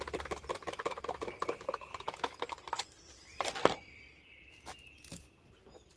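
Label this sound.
fork whisking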